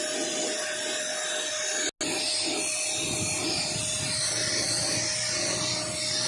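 Electric paint spray gun running and spraying paint: a steady motor whine under a strong hiss of air and atomised paint. The sound breaks off for an instant about two seconds in.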